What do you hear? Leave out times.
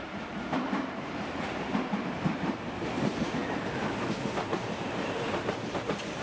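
Tobu 50050 series electric commuter train pulling out and picking up speed past the platform, its wheels clattering over rail joints and points.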